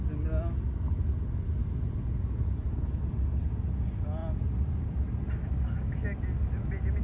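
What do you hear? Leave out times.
Steady low rumble of road and engine noise inside a car's cabin at highway speed.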